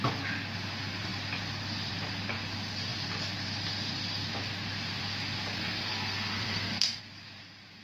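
Ampalaya and black bean sauce boiling and sizzling in a frying pan while a wooden spatula stirs it, with a steady low hum behind. A sharp click comes about seven seconds in, after which the sizzle drops away for over a second before returning.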